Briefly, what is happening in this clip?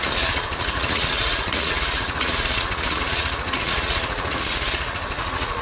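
Coleman CT200U mini bike's single-cylinder four-stroke engine running steadily, freshly started on the choke.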